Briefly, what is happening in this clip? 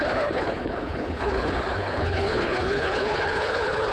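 Electric dirt bike's motor whining, its pitch rising and falling as the rider speeds up and slows through the turns, over a low rumble of tyres on dirt.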